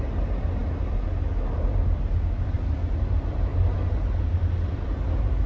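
Deep, steady rumble of the erupting Cumbre Vieja volcano, its main cone and side vent both in lava-fountaining eruption.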